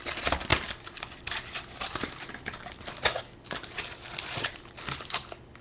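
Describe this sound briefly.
Plastic wrapping crinkled and torn off a cardboard trading-card box, and the box opened by hand, in irregular crackles and clicks.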